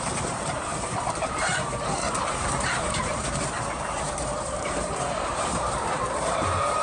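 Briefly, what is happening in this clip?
A large flock of white laying hens clucking and calling all at once in a continuous, dense din.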